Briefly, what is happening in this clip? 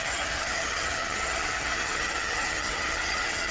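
Handheld heat gun running steadily, a blower rush with a faint hum that wavers slightly as it is swept over wet acrylic pour paint to raise cells.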